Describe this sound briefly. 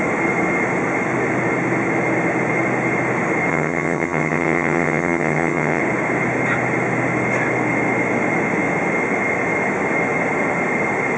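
Boeing 777-200's jet engines at taxi power heard from inside the cabin: a steady, even rush of engine and air noise with a constant high whine.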